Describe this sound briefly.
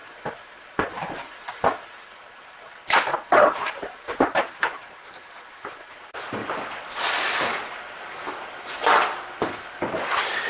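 Cloth-braided wiring being handled and pulled from an old car wiring harness: scattered light clicks and taps.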